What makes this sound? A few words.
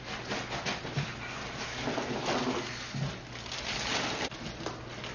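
packaging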